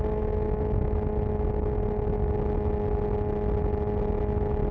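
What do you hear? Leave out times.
Kawasaki Ninja 1000SX's inline-four engine running at steady highway speed, with wind rumbling on the microphone.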